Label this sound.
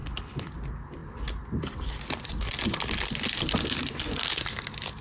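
card pack wrapper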